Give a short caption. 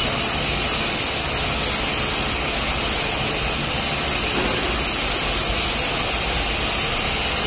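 Electric arc welding: the welding arc gives a steady hiss, with a faint high steady whine beneath it.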